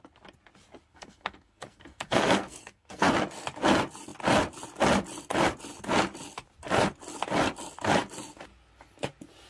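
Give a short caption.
Pull-cord manual food chopper mincing garlic cloves.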